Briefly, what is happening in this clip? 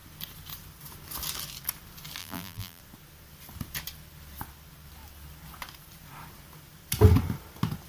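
Kittens playing with bootlaces: faint, scattered scratching, rustling and clicking of claws and laces against the boots and the floor.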